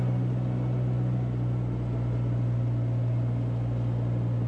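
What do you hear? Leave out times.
A farm machine's engine running steadily, its pitch dropping and coming back up a few times as the revs change under changing load.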